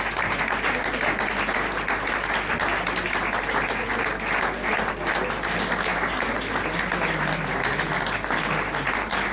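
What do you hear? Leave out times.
Audience applauding, many hands clapping at once.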